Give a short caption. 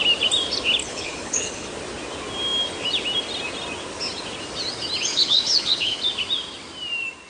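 Countryside ambience.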